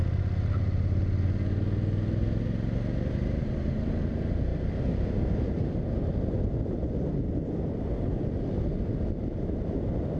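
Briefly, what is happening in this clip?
Motorcycle riding with heavy wind noise on the helmet-mounted microphone.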